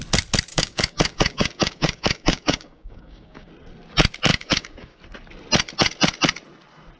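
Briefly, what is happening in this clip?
Airsoft pistol firing sharp cracking shots.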